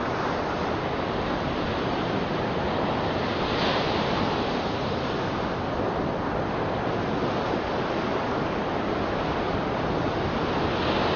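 Small waves breaking and washing up a sandy beach: a steady surf hiss that swells twice, about three and a half seconds in and again near the end.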